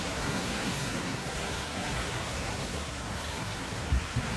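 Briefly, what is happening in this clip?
Steady wind and sea-wave noise.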